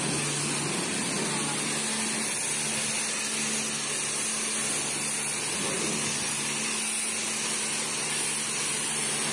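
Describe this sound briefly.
High-pressure washer wand blasting a water jet onto a car's body, a loud, steady hiss with a low hum underneath.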